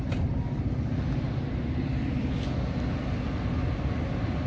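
Steady low rumble of a Metra bilevel commuter train standing at the platform with its doors shut, its diesel locomotive running. Two faint clicks sound over it, one just after the start and one about two and a half seconds in.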